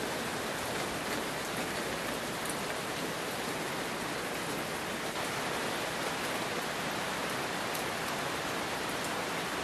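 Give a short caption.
Heavy rain falling steadily, a dense, even hiss with no let-up.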